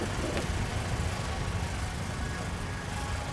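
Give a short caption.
Hawk jet trainers' Adour turbofan engines as the jets fly past.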